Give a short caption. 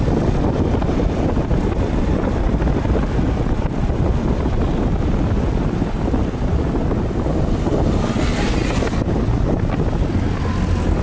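Steady low road rumble and wind buffeting the microphone from a vehicle driving along a paved street.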